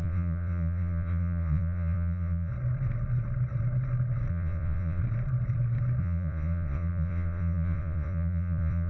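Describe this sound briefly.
Steady wind rumble and tyre noise as a mountain bike rolls along a dirt track, muffled through a GoPro HERO 3's housing.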